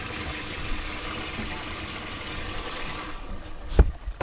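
Water churning and splashing steadily in a bass boat's livewell, stirred by its aerator. About three and a half seconds in it cuts off, and three sharp knocks follow.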